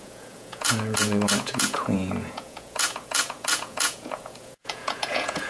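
YAG laser firing in quick volleys of sharp clicks, four shots each, about three a second: two volleys about two seconds apart. These are cleanup shots at the leftover fragments of a vitreous floater.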